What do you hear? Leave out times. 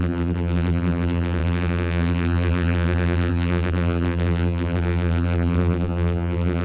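Steady wind rush and engine drone of a Honda CBR1000F motorcycle cruising at about 100 km/h, heard through a microphone inside the rider's helmet. The low rumble stays even throughout.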